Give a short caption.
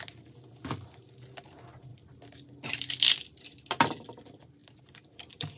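Packaging being torn open and crumpled by hand.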